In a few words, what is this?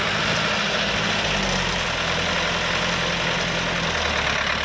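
tractor engine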